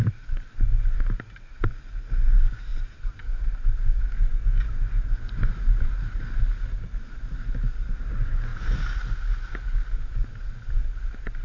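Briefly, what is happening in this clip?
Wind buffeting a helmet-mounted action camera's microphone, over the hiss and scrape of skis running across chopped, packed snow, with scattered clicks and knocks from the skis and poles.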